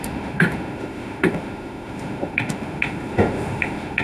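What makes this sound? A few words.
stylus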